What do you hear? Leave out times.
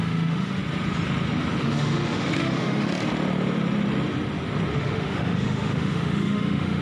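Motor scooter engine running at a steady riding speed, heard from the rider's seat, under a constant rush of wind and road noise.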